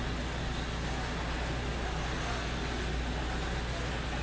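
Steady background noise of an indoor ice rink: an even low hum with a broad hiss over it, and no distinct puck, stick or skate sounds standing out.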